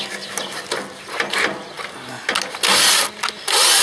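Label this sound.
cordless drill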